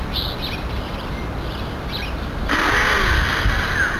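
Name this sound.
chainsaw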